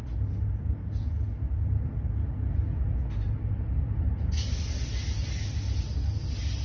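Water comes on through a new handheld shower head about four and a half seconds in, starting suddenly and going on as a steady hiss of spray. Before that there are only a few light clicks over a low, steady rumble.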